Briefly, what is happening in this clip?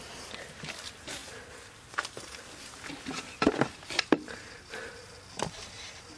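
A few scattered wooden knocks as pallet boards are handled and set down on a sheet of OSB.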